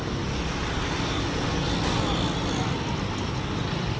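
Steady outdoor street noise: a continuous low rumble like distant traffic, with no distinct events.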